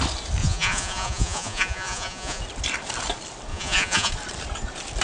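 Irregular knocks and crunches of coa planting sticks jabbed into dry, cloddy soil, with footsteps on the clods, a few sharp strokes scattered through.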